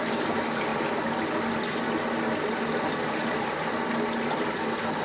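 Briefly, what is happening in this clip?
Bathtub tap running in a steady, unbroken rush of water.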